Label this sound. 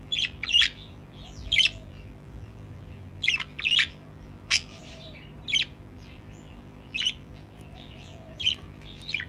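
budgie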